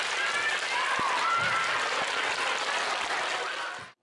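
An audience of young children clapping, with high voices calling out over the applause. It cuts off abruptly about four seconds in.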